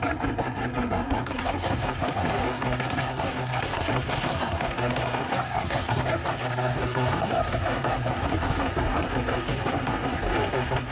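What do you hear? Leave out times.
Motor-driven meat grinder running steadily with a low hum, its auger crunching hard waffle ice cream cones into crumbs that spill out through the cutting plate.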